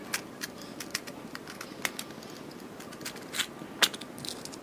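Plastic blister packaging being cut and worked open with a utility knife: faint, scattered clicks and crinkles, with a few sharper ones near the end.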